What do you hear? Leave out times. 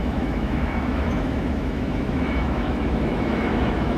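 Airbus A321neo jet engines on final approach: a steady jet roar across several cut-together shots.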